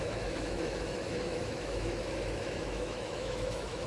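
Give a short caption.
Insulating-glass production line machinery running: a steady mechanical hum of motors and blowers with a constant mid-pitched drone.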